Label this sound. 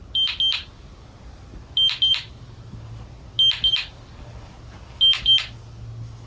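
alarm panel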